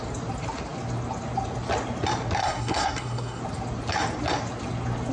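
Eating sounds: several short, wet mouth clicks and smacks of someone chewing food, bunched between about one and a half and four and a half seconds in, over a low steady hum.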